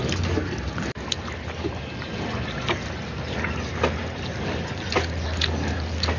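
Wind buffeting the phone's microphone: a low rumble that swells and eases, with scattered small crackles over a steady hiss, cutting off abruptly near the end.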